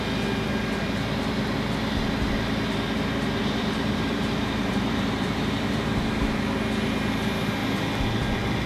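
Boom truck's engine running steadily, driving the truck-mounted crane's hydraulics as it lifts a precast concrete slab.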